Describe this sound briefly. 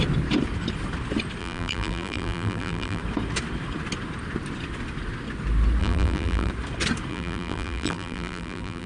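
Scattered light clicks and taps of tools on metal as an aluminium heatsink is handled and marked out.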